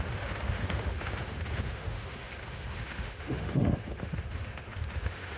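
Wind buffeting the microphone during a downhill ski run, over the hiss of skis sliding and scraping on packed snow, with a stronger gust about three and a half seconds in.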